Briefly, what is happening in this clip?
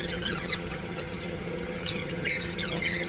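Steady low hum of ventilation, with scattered clusters of short, high-pitched squeaks coming and going.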